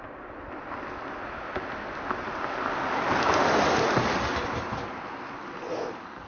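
A car passing by: a rushing tyre-and-wind noise that swells to its loudest about three and a half seconds in and then fades, with little engine tone audible.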